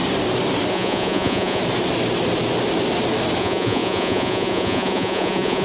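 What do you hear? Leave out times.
CAF-built rubber-tyred metro train pulling out of a station platform, with a steady loud rumble of train and station noise.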